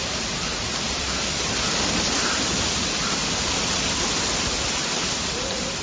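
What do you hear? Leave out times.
Steady, even hiss of background noise with no distinct event.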